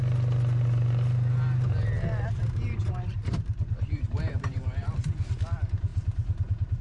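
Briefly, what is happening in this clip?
Polaris 500 Crew side-by-side's engine running steadily as it drives along a wooded trail. For a stretch early on the engine note turns into a fast, even throb.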